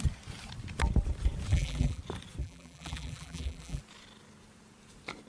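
A cat purring close up: a low, fast rumble that stops about three and a half seconds in, with one sharp knock about half a second in.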